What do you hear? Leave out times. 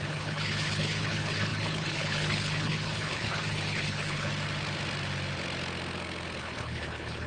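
A BVP-1 infantry fighting vehicle's UTD-20 V6 diesel runs under way, heard from on top of the hull.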